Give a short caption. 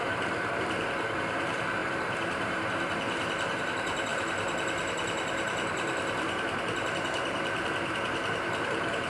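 Small metal lathe running steadily with its chuck spinning: a constant mechanical drone with a steady high tone.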